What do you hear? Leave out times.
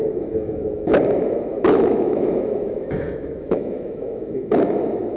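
Padel rally.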